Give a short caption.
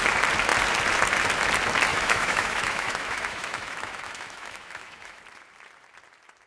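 Concert audience applauding.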